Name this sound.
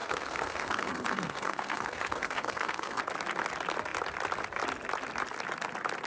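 applause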